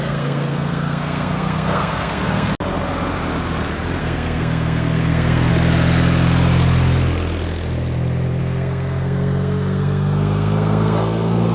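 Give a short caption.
Motorcycle engines passing through a hairpin bend in a series of short takes, each bike running on and off the throttle.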